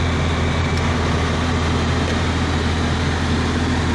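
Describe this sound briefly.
Mazda KF-ZE 2.0-litre V6 idling steadily at about 1,000 rpm while still cold, heard from inside the car's cabin.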